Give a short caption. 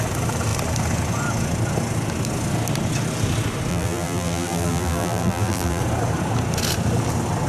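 An engine running steadily at a constant pitch, with a few faint sharp clicks over it.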